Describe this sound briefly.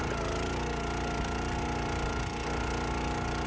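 Countyline 25-ton log splitter's small gas engine running steadily while the hydraulic ram splits logs.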